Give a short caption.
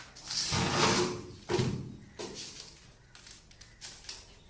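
Insulated electrical wires and fittings being handled, pulled and scraped during house wiring work: irregular rustling swishes with scattered sharp clicks and knocks.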